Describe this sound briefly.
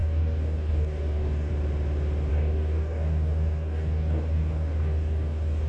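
Single-engine light aircraft's piston engine and propeller heard from inside the cockpit as a steady low drone during the final approach and landing. The pitch shifts slightly a few times as power is adjusted.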